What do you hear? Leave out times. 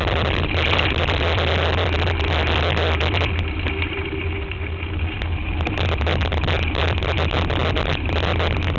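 Mountain bike ridden over a rough dirt trail, heard through a camera mounted on the bike: steady wind buffeting and a low rumble, with frequent rattles and knocks from the bumpy ground.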